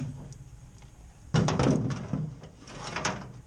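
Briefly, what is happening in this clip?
A string of irregular knocks and thuds, about eight in all.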